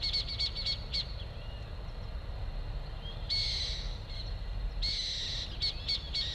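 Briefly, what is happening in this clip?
Burrowing owl calling.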